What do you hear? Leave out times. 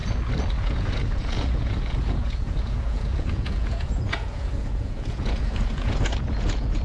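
Wind buffeting the microphone of a camera riding on a moving mountain bike, a steady deep rush, with many small clicks and rattles from the bike over rough trail.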